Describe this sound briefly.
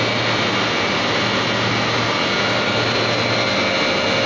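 Batch ice cream freezer running, a steady machine whir with an even hum.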